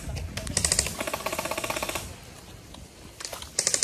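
Airsoft electric gun firing full-auto in bursts of rapid, even clicking over the whir of its motor and gearbox. A burst of about a second and a half is followed by a pause, then a short burst and another burst starting near the end.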